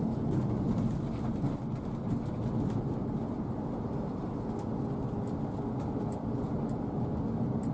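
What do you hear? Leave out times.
Inside the cabin of a three-axle coach under way: a steady diesel engine and road rumble.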